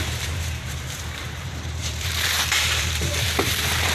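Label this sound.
boat engine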